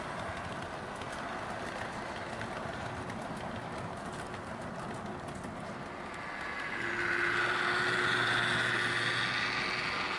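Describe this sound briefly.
Heljan OO gauge Class 17 Clayton model diesel locomotive running with six coaches: a steady electric motor hum and whine over the rattle of wheels on the track. It grows louder each time the train comes close.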